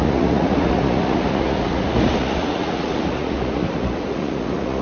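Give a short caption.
Ocean surf breaking and washing up a sandy beach, swelling and easing as the waves come in, with wind on the microphone.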